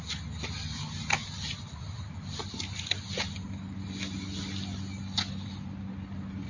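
A motor vehicle's engine running steadily with a low hum, with a few faint clicks over it.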